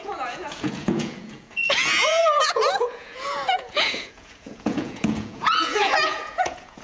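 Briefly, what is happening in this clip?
Young people laughing in several loud bouts, with high voices rising and falling in pitch, mixed with indistinct talk.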